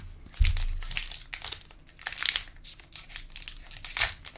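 Hockey card pack wrappers crinkling and cards rustling as they are handled, in irregular scratchy strokes, with a soft bump about half a second in.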